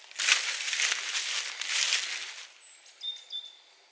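Footsteps crunching through dry fallen leaves for about two and a half seconds, then a few high, thin bird calls near the end.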